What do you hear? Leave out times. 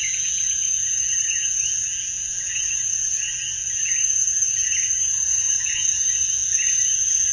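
Insects chirping: a steady high-pitched trill.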